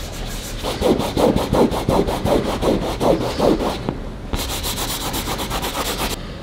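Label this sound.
fingers on canvas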